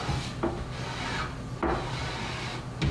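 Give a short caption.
Small plastic squeegee scraping and rubbing chalk paste over a silkscreen stencil on a metal tray, quiet, broken by a few sharp knocks.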